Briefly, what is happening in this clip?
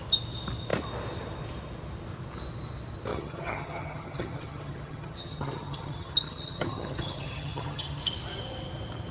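Tennis rally on an indoor hard court: a handful of sharp racket-on-ball hits and ball bounces, with short high sneaker squeaks on the court surface in between.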